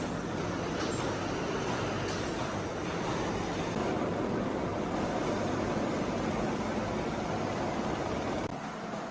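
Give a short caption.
Machine-shop cutting noise: a gear-cutting machine's pinion-type cutter working the teeth of a steel helical gear under flowing cutting oil, a loud steady churning grind.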